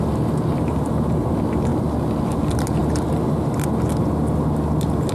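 Several cats chewing dry cat food from plastic dishes: scattered crisp crunches over a steady low outdoor rumble.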